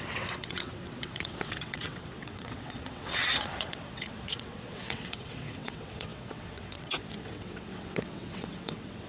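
Sharp clicks and light metallic rattles from a spinning reel and rod being handled, with single clicks about once a second and a short rustling burst about three and a half seconds in.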